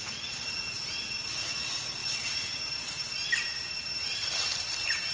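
Outdoor forest ambience: a steady high-pitched insect drone with overtones, with short falling chirps from animals scattered through it.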